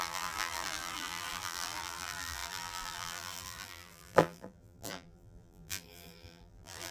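Battery-powered electric salt and pepper grinder, the kind with a blue light that switches on when tipped, running as it grinds seasoning over meat: a steady whirr for several seconds, a sharp knock about four seconds in and a few lighter clicks, then the whirr again near the end.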